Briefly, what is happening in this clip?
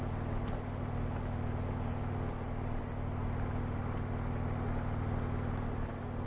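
A 2015 Harley-Davidson FreeWheeler trike's V-twin engine running under way at cruising speed, heard from the rider's helmet with wind and road rush.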